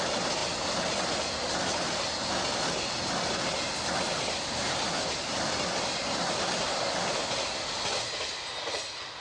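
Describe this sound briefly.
A long container freight train hauled by a JR Freight EF210 electric locomotive rumbles across a steel girder bridge. The sound rises as it nears.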